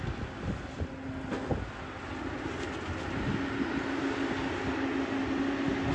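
Cat 324D long-reach excavator working: its diesel engine runs under load with a steady tone that grows louder as the boom swings over to the spoil pile. There are two sharp knocks about a second in.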